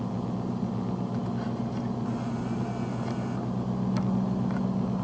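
1988 International 8300 truck's diesel engine running steadily at idle, a little louder over the last couple of seconds.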